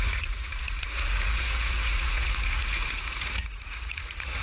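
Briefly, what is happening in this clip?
Kart engine running hard on track, easing off briefly several times during the lap, under a heavy low rumble of wind and rain noise on the onboard camera's microphone.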